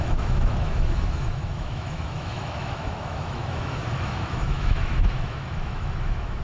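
Jet airliner's engines at high thrust on departure: a steady rushing engine noise with a deep rumble beneath.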